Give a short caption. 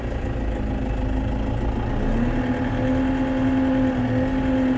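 Tractor diesel engine running steadily.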